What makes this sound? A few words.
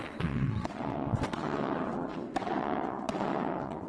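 padel ball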